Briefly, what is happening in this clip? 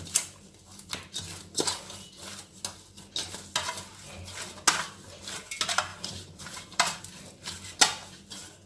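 Stainless steel bowls and a steel plate being handled.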